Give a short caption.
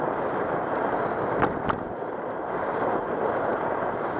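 Steady rushing of wind on a bicycle-mounted camera's microphone, mixed with tyre noise on the asphalt trail as the bike rolls along.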